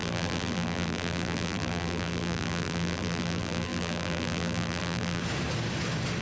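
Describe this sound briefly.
Freight train of CSX bulkhead flatcars loaded with steel slabs rolling past close by: steel wheels running on the rails, a loud, steady noise.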